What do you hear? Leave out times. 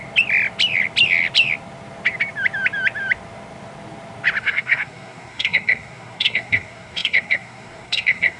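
Small birds chirping: many quick chirps and short falling calls in clusters, overlapping, with only brief pauses.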